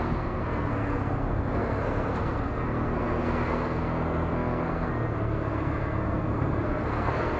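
Steady wind rumble on a motorcycle rider's microphone fitted with a fluffy windscreen cover, with the motorcycle's engine running underneath and its note shifting about halfway through. The wind reaches the microphone through an open-face helmet.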